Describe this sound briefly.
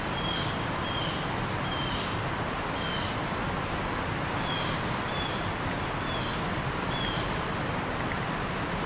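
Waterfall pouring steadily over a stone weir into a pool, a constant rush of water, with a small bird repeating short high chirps over it throughout.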